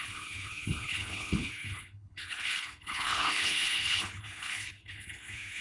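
Small robot car's geared drive motors whirring in spurts of a second or two, stopping and starting as it steers away from barriers, with two low knocks about a second and a half and a second in.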